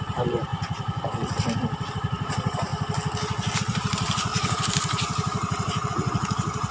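A small engine idling steadily, an even low putter of about ten beats a second.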